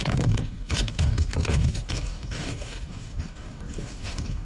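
A hooked bass thrashing as it is brought into a plastic kayak: a quick flurry of splashes and knocks against the hull, easing off after about two seconds.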